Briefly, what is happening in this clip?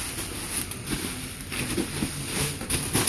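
Plastic bubble wrap crinkling and rustling as it is pulled and unwrapped from around a shoebox.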